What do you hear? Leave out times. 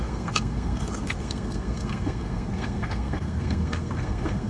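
A person chewing and biting fried chicken, with scattered small clicks from the mouth, over a steady low hum.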